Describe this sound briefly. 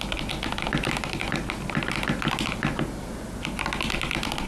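Typing on a Tofu65 custom mechanical keyboard with lubed Yellow Milky switches, an aluminium plate and Seasalt keycaps: runs of quick keystroke clacks broken by short pauses.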